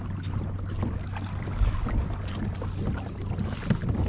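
Water lapping and trickling against a kayak hull moving over calm sea, with small scattered splashes and light wind on the microphone.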